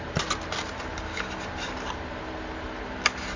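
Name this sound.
cardstock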